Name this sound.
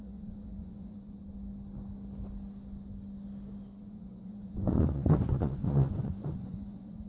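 fabric handling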